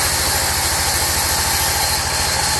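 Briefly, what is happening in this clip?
Vertical band saw running and ripping a mahogany slab lengthwise: a steady machine drone with the even noise of the blade cutting through the wood.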